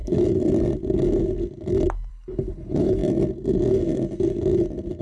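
Fingers scratching and rubbing directly on a microphone's grille: a loud, close scratchy rustle in two long stretches, with a short break about two seconds in.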